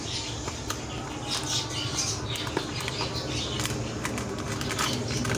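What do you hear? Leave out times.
Cardboard custard-powder box and its paper inner packet being opened and torn by hand: crinkling, rustling and small crackles, with a low steady hum underneath.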